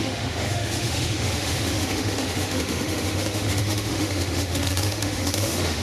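Drag-race car with a Mercedes coupe body, its engine running loud and steady at low revs as the car rolls slowly along.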